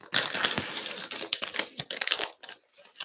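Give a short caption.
Plastic cello wrapper of an Illusions basketball card pack crinkling as it is torn open and the cards are pulled out.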